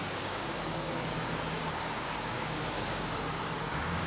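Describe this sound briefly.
Road traffic: a car's engine runs low under steady road noise.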